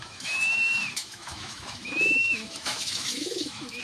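Three long, steady whistles from a person calling a pet pigeon down to an outstretched hand, with the domestic pigeon cooing low in between.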